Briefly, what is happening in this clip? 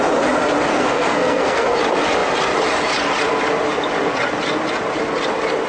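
A diesel locomotive passes close by.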